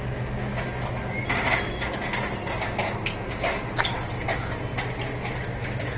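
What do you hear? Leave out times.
Steady low hum of a store's refrigerated freezer cases, with scattered light clicks and knocks over it.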